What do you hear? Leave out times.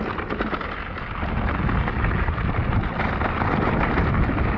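Riding noise from a Cube Stereo Hybrid 160 e-mountain bike on a rough trail: tyres rolling and crunching over the ground, with the bike rattling and knocking over bumps and a low rumble underneath.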